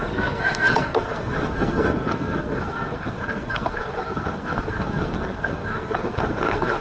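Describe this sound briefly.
Mountain bike rolling along a dirt trail: bumps and rattles from the ground under a steady, wavering whine.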